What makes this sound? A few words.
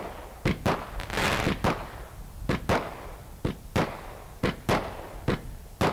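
fireworks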